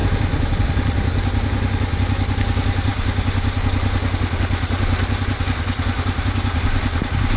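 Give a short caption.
Motorcycle engine running under way, with wind noise.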